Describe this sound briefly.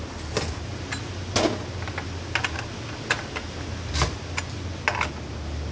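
Irregular light metallic clicks and clinks as a saw chain and a steel T-handle wrench are handled against a metal workbench while the bar and chain are fitted to a Stihl MS 193 chainsaw.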